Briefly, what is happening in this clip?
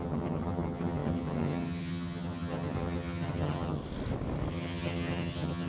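Small motorcycle engine running steadily while riding along a road, with wind rushing over the microphone.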